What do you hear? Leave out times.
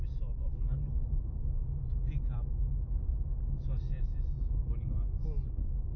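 Steady low rumble of a Subaru car's engine and tyres, heard from inside the cabin while driving, with people talking over it.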